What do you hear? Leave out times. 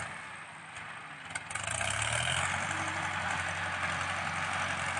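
Ford 6640 tractor's diesel engine running with a loud exhaust while it pushes soil with its front blade.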